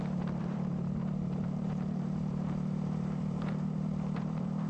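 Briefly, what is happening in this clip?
Motorcycle engine running steadily while under way, with road noise.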